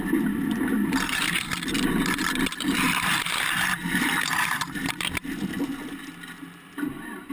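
Off-road vehicle driving through brush, heard from under its chassis: the engine runs steadily while dry grass and twigs scrape and snap against the underside, loudest from about a half to five seconds in, then the scraping dies away.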